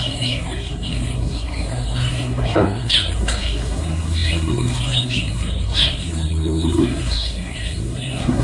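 Small birds chirping over a steady low hum, with a soft knock about two and a half seconds in.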